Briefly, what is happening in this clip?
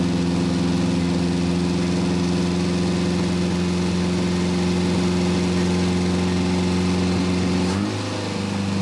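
1974 Toyota Corolla's four-cylinder engine idling steadily, running again after some 25 years out of use.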